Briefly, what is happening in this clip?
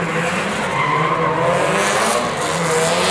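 Two Subaru drift cars sliding through corners: tyres squealing with a wavering pitch over the steady sound of their engines running hard.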